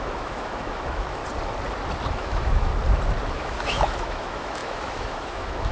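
River water running over a shallow riffle, with wind buffeting the microphone in uneven low rumbles; a short high squeak about three and a half seconds in.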